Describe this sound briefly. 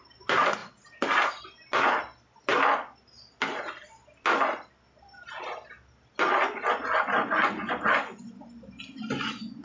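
Spoon scraping and stirring thick ube halaya mixture in a pan.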